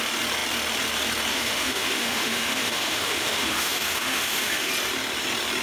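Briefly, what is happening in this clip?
Hydraulic rock drilling rig's boom-mounted drill boring into a rock face: a loud, steady drilling noise.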